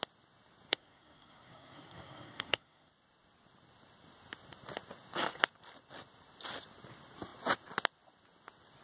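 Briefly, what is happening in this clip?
Small campfire of damp wood crackling.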